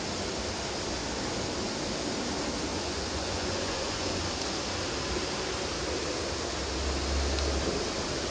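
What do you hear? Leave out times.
Steady rushing of water spilling into the canal, with low rumbles of cars crossing the bridge overhead a few times.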